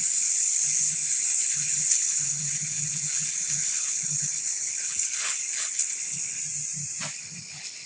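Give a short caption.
A metal spatula scraping and knocking against an aluminium kadai, in many short strokes, as rice flour is stirred into hot water to cook it into dough.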